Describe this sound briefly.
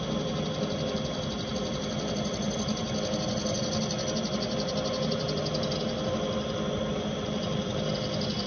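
Wood lathe running steadily while a bowl gouge cuts the bottom of a spinning Goncalo Alves bowl, peeling off continuous shavings.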